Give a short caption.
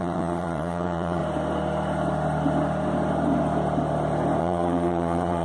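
Boat engine running steadily with a low, even drone that slowly grows a little louder.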